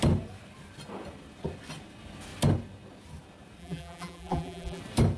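Heavy knife chopping through stingray into a thick wooden chopping block: three hard chops about two and a half seconds apart, with lighter knocks between.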